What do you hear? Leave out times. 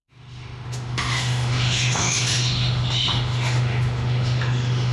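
Metal tongs clinking and scraping against a non-stick frying pan as fried fish pieces are lifted out of the oil, in many scattered irregular clicks, over a steady low hum.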